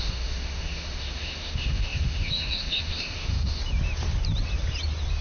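Small birds chirping in quick, repeated short notes, over a low, fluctuating rumble of wind on the microphone.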